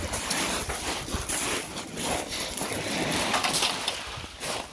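Wind buffeting the microphone over small waves breaking on a shingle beach, with footsteps crunching on the shingle.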